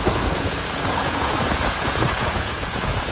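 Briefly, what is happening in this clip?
Heavy rain falling steadily, a dense hiss.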